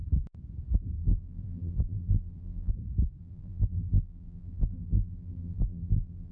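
Heart sounds with a fixed split of the second heart sound (S2): lub-dub beats about once a second, each second sound heard as two close clicks, over a low steady hum. A fixed split S2 is the classic sign of an atrial septal defect.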